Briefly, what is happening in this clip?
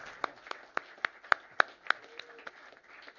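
Small studio audience applauding, the applause dying away to a few scattered, separate claps.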